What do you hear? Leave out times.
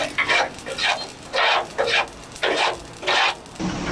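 A gloved hand scraping and sweeping inside the rusty steel housing of a straw reaper: about eight short rasping strokes at an uneven pace.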